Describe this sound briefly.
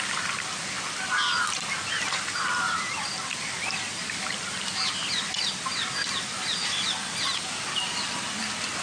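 Outdoor ambience of birds chirping and chickens clucking, with two sharp knocks.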